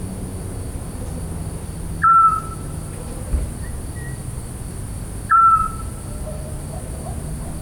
Soundscapes > Nature
20250608 23h Marata de nit
Recording of a night ambience in Marata, right where I used to live. In the first minutes of the recording this can be appreciated. Then the owl moves to different places, but her call can still be heard with different intensities and tones throughout the recording. If you listen very closely, you might be able to hear some almost inaudible human voices in the background at some points. These are the local theatre group, who were rehearsing that night. I remember hearing their voices while the recording was being made, but with a very low volume. In the actual recording, I can't really tell if it is my imagination or the voices are there. The recording was made on 8/6/2025, at around 23h, only some weeks before I moved into a new place.
spring, Marata, scops-owl, nature, field-recording, ambience, night